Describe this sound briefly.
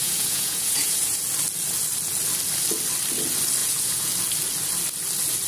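Battered shrimp deep-frying in hot oil in a wok, a steady high sizzle.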